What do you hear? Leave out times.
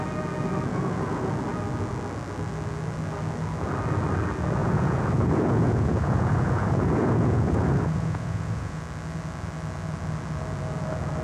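Propeller aircraft engines droning steadily.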